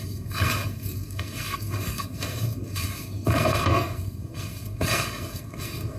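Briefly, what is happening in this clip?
Plastic rice paddle stirring and mashing damp, crumbly fishing-bait dough in a plastic bowl: soft scraping with irregular knocks of the paddle against the bowl.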